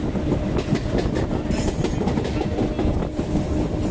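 Local passenger train running at speed, heard from its open side: wheels clacking over rail joints over a steady rumble and wind noise, while an express train's electric locomotive runs alongside on the next track.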